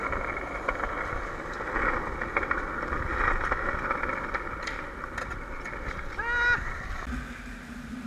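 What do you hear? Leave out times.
Skateboard wheels rolling over rough asphalt, with a few sharp clacks of the board.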